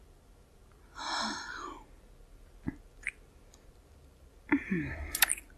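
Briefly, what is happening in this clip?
Close-miked mouth and breath sounds from a woman.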